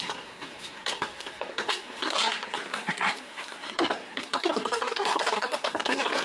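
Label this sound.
dog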